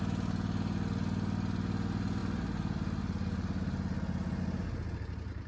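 Gravely zero-turn riding mower's engine running steadily under the rider, then dropping in level and fading away about four and a half seconds in.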